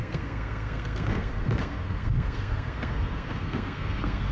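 A rooftop TV antenna knocking twice against its mounting base as it is set down and seated, a sharp knock then a duller thud, over a steady low rumble.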